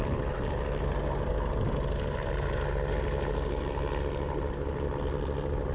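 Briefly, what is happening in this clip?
Helicopter hovering, its rotor and engine giving a steady, unbroken drone.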